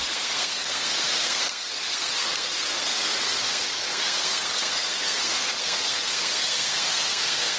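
Heavy rain falling, a steady even hiss.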